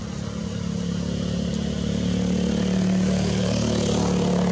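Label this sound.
engine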